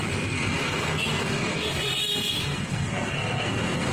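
Steady road traffic noise with a low hum, and a short high tone about a second in that lasts just over a second.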